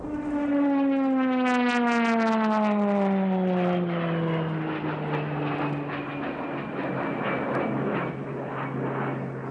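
Pilatus PC-21 single-engine turboprop flying past: the propeller's pitched drone is loudest early on and slides steadily down in pitch as the aircraft goes by, then holds lower and fades a little as it moves away.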